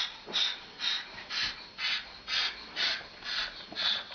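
Cockatoo hissing at a cat in short breathy bursts, about two a second and evenly spaced: a threat display.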